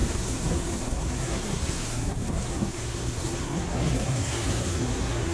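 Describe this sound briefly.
Wind rushing over the microphone of a boat running at speed through choppy sea, over the steady hum of its twin outboard motors.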